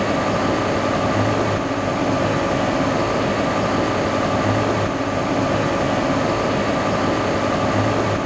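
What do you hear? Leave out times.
Multi-nozzle 3D printer running while printing a part: a steady mechanical hum with a faint high whine.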